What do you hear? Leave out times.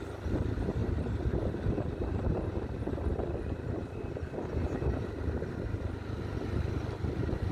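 Motorcycle engine running at riding speed over a rough unpaved road, with road and wind noise and frequent small knocks and rattles.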